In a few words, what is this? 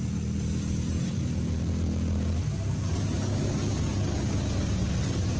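engine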